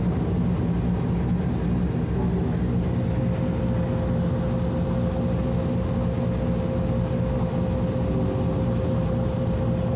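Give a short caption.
Sternwheeler boat's engine and V-belt paddlewheel drive running steadily.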